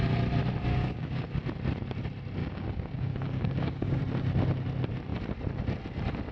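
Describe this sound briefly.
Kawasaki ER-6n's 649 cc parallel-twin engine running on the move, its note climbing under throttle and dropping back at gear changes several times.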